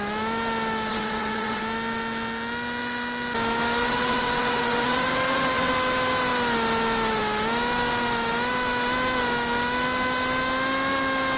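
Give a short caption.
Electric motor and propeller of a Tuffwing flying wing, heard from its onboard camera.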